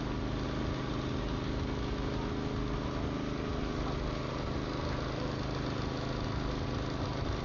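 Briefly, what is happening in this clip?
An engine running steadily, a constant hum that does not change speed.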